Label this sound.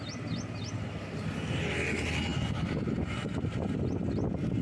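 road traffic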